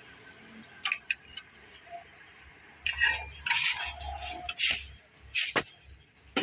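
Hand-handling noise as a rubber timing belt is worked onto the camshaft sprocket of a Hyundai i10 Era engine: rustling and scraping with several sharp clicks and taps of the belt and metal parts.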